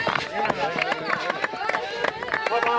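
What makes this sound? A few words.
voices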